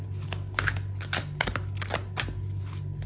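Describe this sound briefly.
Oracle cards being shuffled and handled by hand: a long, irregular run of light clicks and snaps of card on card, over a low steady hum.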